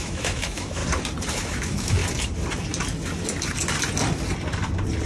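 Saanen-mix goat munching loquat leaves: faint, irregular crunching clicks as she chews, with one sharper click near the end.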